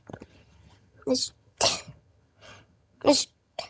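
A person's voice making several short, breathy vocal bursts, sneeze-like exclamations, with brief quiet gaps between them.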